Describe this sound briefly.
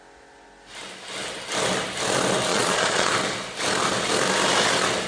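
Corded hammer drill boring into a painted masonry wall.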